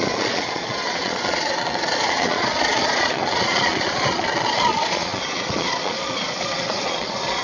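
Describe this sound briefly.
Traxxas TRX-4 RC crawler driving off-road: its 550 electric motor and gearbox whine, the pitch wavering up and down with the throttle, over a steady noise of tyres and drivetrain, with scattered knocks and clatters as the chassis works over the terrain.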